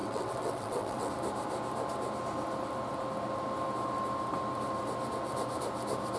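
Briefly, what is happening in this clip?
A pen scratching on paper in quick, repeated short strokes as closely spaced hatching lines are drawn to darken a shaded square.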